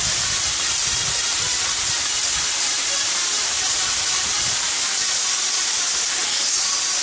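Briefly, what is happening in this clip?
Steady rushing of water from a partly frozen waterfall into a valley pool.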